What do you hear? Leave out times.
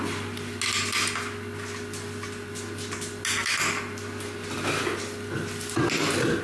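Short metallic clinks and knocks of steel corner brackets and fittings being handled against a pine table frame, in several brief bursts.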